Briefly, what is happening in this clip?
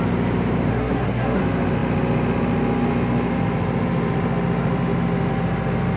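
Diesel engine of an RNLI lifeboat launch tractor running steadily close by as it tows a lifeboat trailer, a loud low drone.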